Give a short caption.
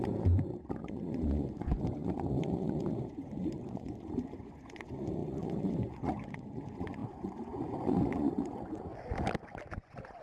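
Muffled water noise picked up by a camera held underwater while snorkelling.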